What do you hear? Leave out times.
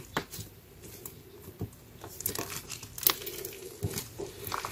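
Clear slime with crushed lipstick mixed in, kneaded, squeezed and pulled apart by hand: faint, irregular sticky clicks and pops.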